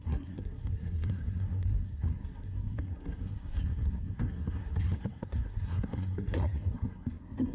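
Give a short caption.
Rumble of a camera moving along a forest dirt trail: heavy low wind and vibration noise on the microphone, with frequent sharp knocks and rattles from bumps.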